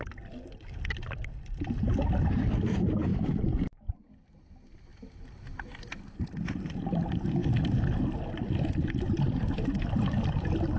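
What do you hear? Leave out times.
Underwater rushing and gurgling of water and air bubbles, as picked up by a diver's camera.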